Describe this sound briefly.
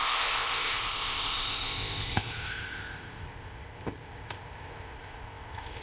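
Makita 100 V, 570 W angle grinder with a 100 mm disc running free at full speed with a steady high whine.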